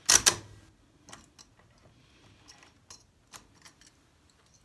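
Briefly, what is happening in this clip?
Metallic clicks and clacks of cartridges being pressed one by one into a Mauser C96 pistol's fixed magazine from the top, with a few sharper snaps of the action.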